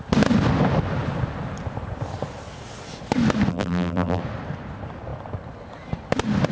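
Aerial fireworks display: three clusters of sharp bangs about three seconds apart, each followed by a rolling echo.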